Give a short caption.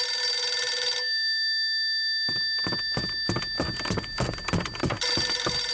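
Telephone ringing.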